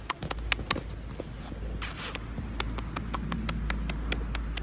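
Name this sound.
rabbit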